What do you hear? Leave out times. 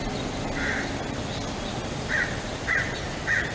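A crow cawing in the background.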